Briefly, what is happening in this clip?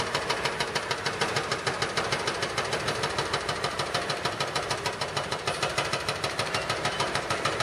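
Diesel engines of heavy construction machinery, a concrete mixer truck close by among them, running with a steady rapid clatter.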